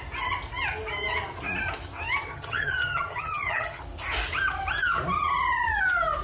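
Three-week-old American bully puppies whining: a string of short, high cries that rise and fall, with one longer whine sliding down in pitch near the end.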